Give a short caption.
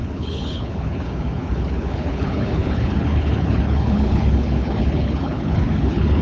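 Motor vehicle engine rumble growing louder.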